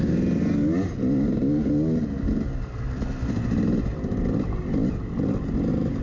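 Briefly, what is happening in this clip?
Yamaha YZ250 two-stroke single-cylinder dirt bike engine under hard riding: revs climb and drop again and again as the rider works the throttle and gears.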